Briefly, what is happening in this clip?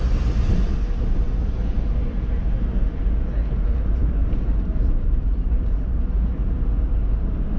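Solaris Urbino 18 articulated city bus driving, its engine and drivetrain giving a steady low rumble.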